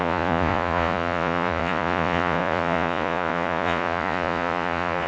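Steady wash of surf breaking on a sandy beach, with faint distant voices and a few small sharp clicks.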